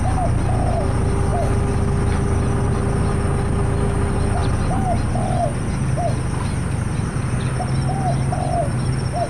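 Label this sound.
dove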